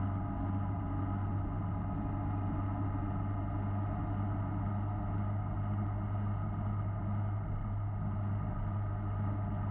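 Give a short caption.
Inline-four sport motorcycle engine running steadily at constant cruising speed, with no revving up or down.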